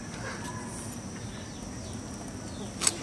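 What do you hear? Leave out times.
Boal (wallago catfish) being cut on a boti, a curved upright blade: scattered sharp clicks and snaps as the blade goes through the fish.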